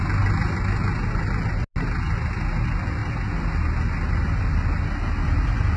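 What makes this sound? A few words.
tractor engine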